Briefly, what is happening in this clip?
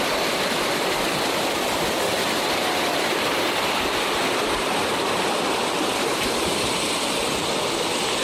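Fast river water rushing and churning over rapids around the stumps of old bridge piles: a steady, even rush of white water.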